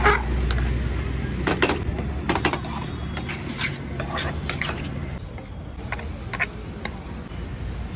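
A steel spoon clanking and scraping against a steel kadai while noodles are stirred and tossed: repeated sharp metal knocks, thicker in the first half. A steady low rumble runs underneath.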